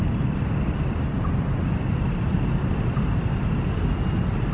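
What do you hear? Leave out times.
Steady low rumble of road traffic, with a faint, thin, high steady tone above it.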